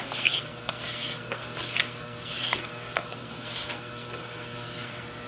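Nylon 550 paracord swishing and rubbing as lengths of it are pulled through a loop around a paddle handle: a run of short, zipper-like swishes, several in the first three seconds and fewer after.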